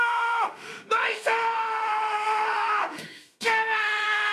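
A man screaming in celebration of a goal: three long, drawn-out yells held at a steady high pitch, with short breaks between them.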